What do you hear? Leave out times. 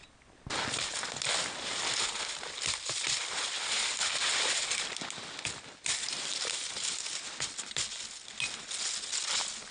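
Plastic snow shovel digging into and throwing snow, a busy run of crunching scrapes and sharp knocks.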